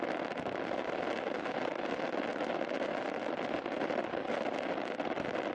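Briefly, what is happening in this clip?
A rapid fireworks barrage: shells and bursts go off so close together that the bangs and crackle merge into one continuous rumble.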